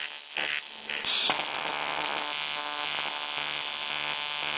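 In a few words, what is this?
TIG welder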